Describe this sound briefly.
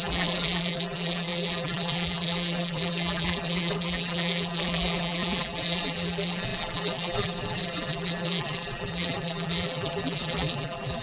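Side-by-side UTV engine running steadily under way on a dirt trail.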